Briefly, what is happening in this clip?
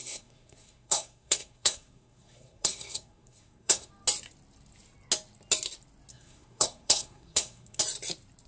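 Metal spatula scraping and tossing minced pork, intestines, shallots and chili against a metal wok while mixing in the seasoning.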